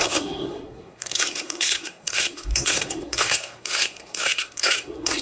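Threaded sections of a lightweight metal broom handle being screwed together by hand, the threads squeaking and scraping in a run of short, irregular twists.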